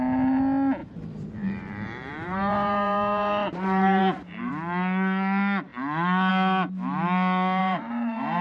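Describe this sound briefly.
Scottish Highland cattle mooing, one long call after another with several animals overlapping at different pitches. The herd is calling because a calf has got out.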